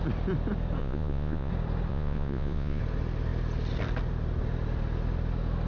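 Honda CBR1000RR's inline-four engine idling steadily while the bike waits at a stop, with a brief sharp tick a little past the middle.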